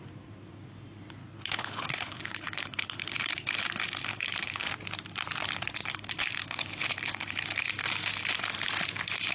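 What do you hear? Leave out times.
Foil-lined plastic wrapper of a TUC cracker packet crinkling as it is torn open by hand.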